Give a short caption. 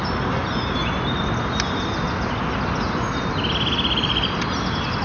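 Steady outdoor background noise with small birds calling.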